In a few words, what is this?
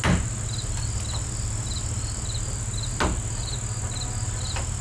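cricket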